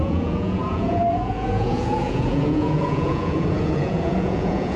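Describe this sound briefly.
Melbourne Metro electric suburban train pulling away from the platform.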